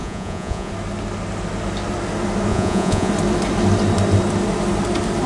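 Potato and parsnip latkes frying in butter and oil in a coated pan: a steady sizzle that grows a little louder about one and a half seconds in, over a low steady hum, with a few light clicks of metal tongs.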